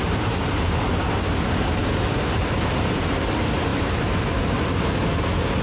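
Steady rushing of a ferry's churning propeller wake, with the low, even drone of the ship's engines underneath.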